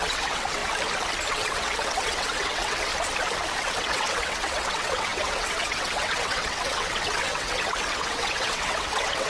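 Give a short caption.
Shallow water flowing over small pebbles: a steady stream rush flecked with many tiny splashes and trickles.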